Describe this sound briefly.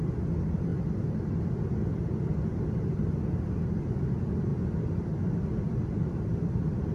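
Steady low rumble of a jet airliner's cabin in flight: engine and airflow noise heard from a window seat over the wing, even and unchanging.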